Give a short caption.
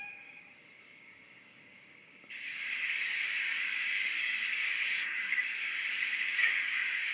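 Sound-decoder recreation of a GWR 14xx steam tank engine, played through the model locomotive's small loudspeaker.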